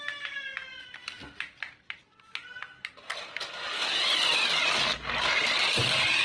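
Electric drive motors and gearbox of an RC mecha tank toy whirring as it drives fast across a tiled floor, the whine rising and falling with speed, starting about three seconds in. Before that, a short pitched tone and a few light clicks.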